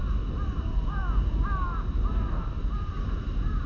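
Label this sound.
bird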